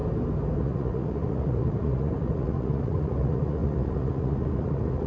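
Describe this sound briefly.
Steady cabin drone of a Boeing 717-200's rear-mounted Rolls-Royce BR715 turbofans and airflow, heard inside the cabin from a seat right beside the engine on approach. A few constant low hum tones run through the even noise.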